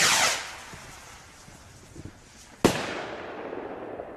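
A Nico firework rocket launching with a loud whoosh that falls in pitch, then bursting just under three seconds later with one sharp bang whose echo fades slowly.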